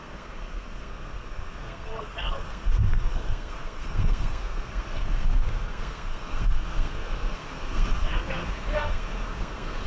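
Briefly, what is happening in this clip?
Rushing river water with wind buffeting a helmet-mounted action-camera microphone, a steady rumble with a few low thumps.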